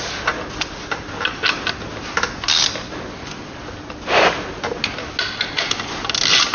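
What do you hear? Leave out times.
Socket ratchet clicking as clutch cover bolts are tightened.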